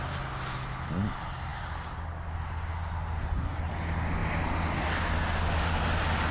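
Steady low hum of a running vehicle engine with road and wind noise.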